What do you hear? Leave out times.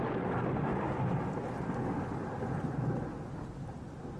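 Rolling thunder with rain, slowly dying away with a few swells of rumble.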